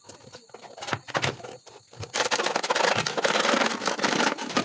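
A clear plastic bottle being handled and scratched into with a sharp point. First come scattered light clicks and taps; then, about two seconds in, a louder, dense crackling scrape of the point against the plastic.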